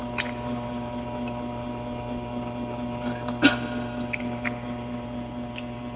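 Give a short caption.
Steady electrical hum, with a few short clicks and smacks of someone chewing juicy pineapple.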